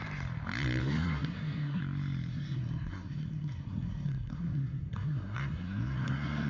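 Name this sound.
dirt bike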